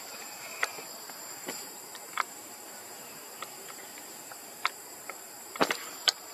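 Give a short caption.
Steady high-pitched drone of insects, with about eight sharp clicks scattered through it.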